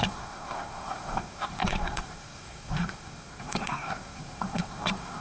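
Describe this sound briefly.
Irregular clicks, knocks and rattles over a steady hiss, typical of a mounted camera and riding gear jolting over a rocky, leaf-covered trail.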